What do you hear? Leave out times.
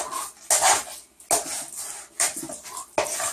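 A large spoon stirring and folding a sticky mixture of cold risotto, egg and minced prosciutto in a big bowl.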